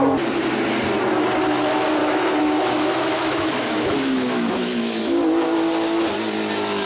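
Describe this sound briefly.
Porsche 991.2 GT3 Cup's 4.0-litre flat-six race engine at full throttle. Its pitch climbs again and again under acceleration and drops sharply at each gear change or lift as the car passes.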